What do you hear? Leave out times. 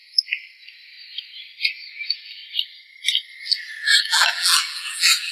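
Close-up eating sounds: irregular wet chewing smacks and clicks of chopsticks on a ceramic bowl of water spinach and rice.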